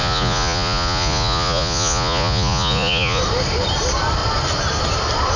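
A steady high-pitched drone of insects such as crickets or cicadas, with a few faint bird chirps scattered through it.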